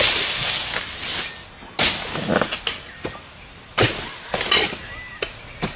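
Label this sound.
harvesting chisel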